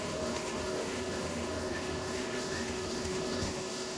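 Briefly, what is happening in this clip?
CNC vertical turning lathe cutting a large forged ring: a steady machine hum with a few held tones over the hiss of the cut and the swirling chips.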